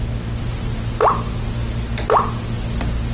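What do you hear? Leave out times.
Samsung smartphone touch sounds.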